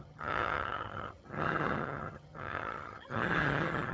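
A person breathing hard, loud breaths in and out about once a second.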